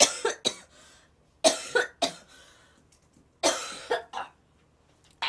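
A woman coughing in four short fits, about nine sharp coughs in all, in clusters of two or three.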